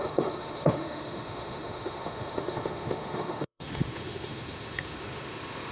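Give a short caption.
Crickets chirping in steady trains of rapid high pulses with short pauses between them, while distant fireworks bursts go off now and then as sharp thuds.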